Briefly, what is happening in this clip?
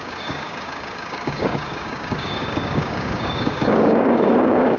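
Subaru Forester driving over a rutted dirt and mud track, heard from a camera mounted outside the car.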